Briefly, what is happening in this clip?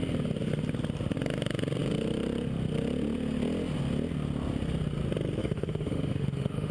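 Dirt bike engine running under way on a rough trail, its pitch rising and falling as the throttle opens and closes.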